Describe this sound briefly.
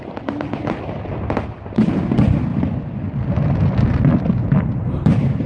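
Aerial fireworks shells bursting in quick succession.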